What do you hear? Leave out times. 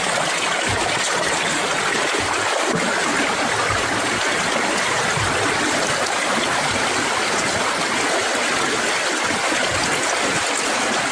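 Water flowing steadily.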